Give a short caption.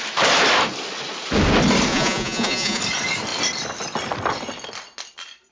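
A long, loud crash of breaking glass and falling debris.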